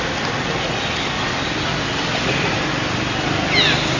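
Steady outdoor background noise, with one short, high call that slides downward near the end.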